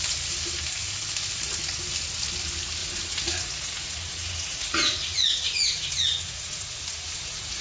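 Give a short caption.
Chopped onions sizzling steadily in hot oil in a nonstick kadhai, just added for frying until transparent.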